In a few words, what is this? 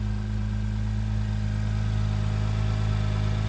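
car engine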